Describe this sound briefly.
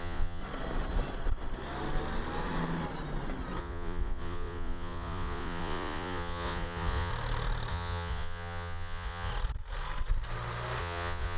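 Kubota M6040SU tractor's diesel engine running steadily under load while pulling a disc plough through the soil, its pitch wavering slightly.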